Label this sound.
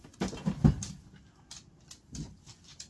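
dog claws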